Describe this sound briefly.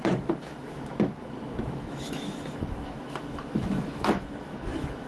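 Several sharp knocks and clicks of objects being handled over a steady low hum.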